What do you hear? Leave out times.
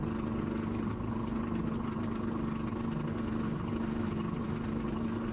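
Steel Eel roller coaster train climbing its chain lift hill: the lift chain and anti-rollback ratchet clatter rapidly and steadily under the cars, with a steady mechanical hum underneath.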